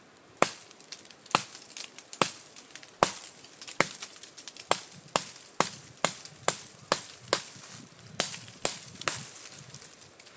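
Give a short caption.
Ed Martin MK7 bushcraft knife chopping into a standing sapling's trunk.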